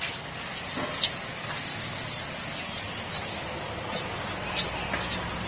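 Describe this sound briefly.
Steady high-pitched chirring of insects, crickets, with scattered light clicks and taps.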